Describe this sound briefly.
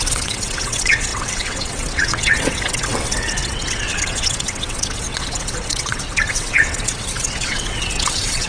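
Water trickling and pouring into a basin as food is rinsed by hand, with scattered small clicks and a few sharper knocks.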